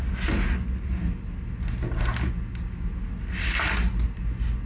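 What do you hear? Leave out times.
Handling noise from a plastic mini ring light and its small stand being fitted together.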